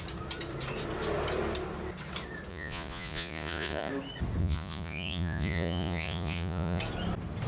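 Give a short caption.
Caged birds.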